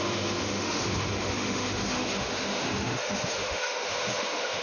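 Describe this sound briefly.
Aquarium filter pump running steadily, with water rushing from the outlet pipe into the tank.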